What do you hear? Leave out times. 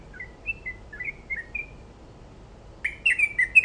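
A caged songbird singing long runs of rapid, chattering notes, broken by short pauses.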